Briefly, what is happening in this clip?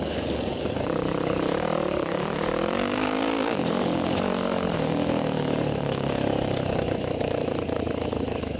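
Motocross bike engine revving hard and shifting up through the gears, heard from a helmet camera.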